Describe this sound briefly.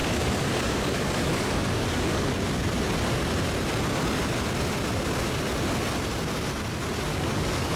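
Niagara Falls: the loud, steady rush of the falling water.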